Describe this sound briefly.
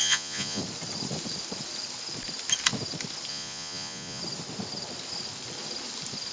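Insects, crickets or similar, chirping steadily in the grass as a pulsing high note.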